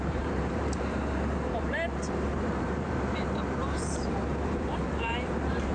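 Steady, loud vehicle running noise, a deep rumble under a broad rushing hiss, with a few faint voices in the background.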